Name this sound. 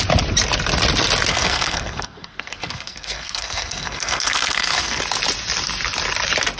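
plastic wrapper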